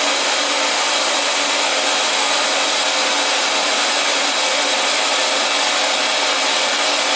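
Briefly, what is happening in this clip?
Steady electric blower hum with a few fixed tones.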